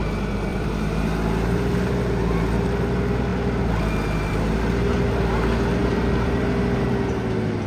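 A diesel engine running steadily and loudly, with a whine over it; it eases off near the end.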